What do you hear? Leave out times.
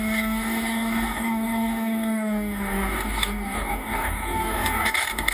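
Race car engine heard from inside the caged cockpit, under load with wind and road noise.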